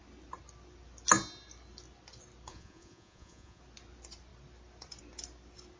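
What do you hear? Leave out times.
A small knife clicking and scraping against a stainless steel bowl while trimming raw chicken drumettes, cutting the tendons around the bone.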